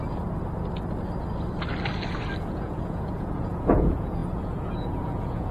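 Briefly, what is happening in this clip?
Steady low hum aboard a bass boat.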